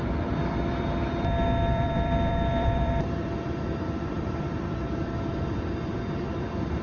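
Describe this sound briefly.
Mi-8 helicopter's twin turboshaft engines and rotor heard from on board: a steady drone with high whine tones over a deep rumble. The tone and balance shift abruptly several times.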